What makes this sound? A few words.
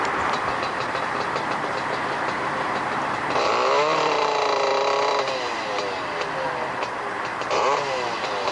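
ATV engine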